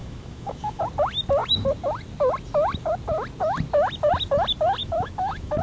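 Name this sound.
guinea pig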